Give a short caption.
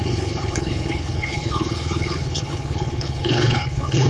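Dirt bike engine running at a steady low throttle while riding.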